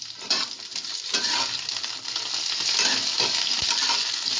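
Pointed gourd pieces, garlic and green chillies sizzling in hot oil in a kadhai, stirred with a steel spatula that clicks and scrapes against the pan. The sizzle grows louder a little over a second in.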